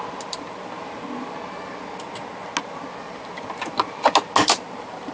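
Scattered light clicks of computer keys and a mouse as text is selected and copied, with a quick run of louder clicks about three and a half to four and a half seconds in.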